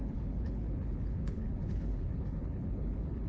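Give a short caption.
Airbus A320neo engines and airflow heard inside the cabin: a loud, steady rumble.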